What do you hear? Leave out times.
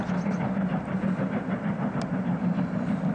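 Steam tank locomotive working hard as it hauls passenger coaches past, its exhaust chuffing in a quick, even rhythm over a steady low rumble of the train.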